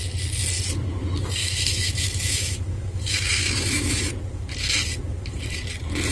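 Brass double-edge safety razor scraping through lathered stubble on the neck: a faint rasp in about six short strokes of half a second to a second each, over a low steady hum.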